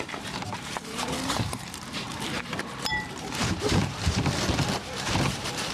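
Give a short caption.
Plastic bags and foam food boxes rustling and clicking as they are handled and packed.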